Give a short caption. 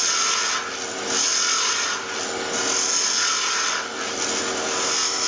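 Wood lathe running with a steady hum while a hand-held turning tool cuts a walnut bottle stopper blank.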